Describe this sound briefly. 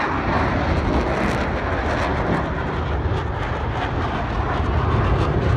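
Blue Angels F/A-18 Hornet jets flying past, their jet engines making a loud, steady roar.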